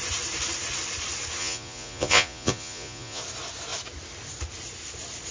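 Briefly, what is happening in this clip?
Ink-blending tool and blending brush rubbing Distress Oxide ink onto watercolour paper: a faint, soft swishing.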